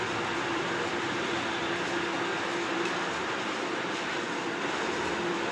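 Flywheel-facing machine running steadily with a flywheel spinning beside its cup grinding wheel: an even machine noise with a steady hum.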